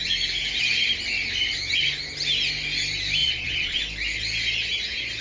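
Cockatiels chirping and squawking: a busy, overlapping stream of short high calls.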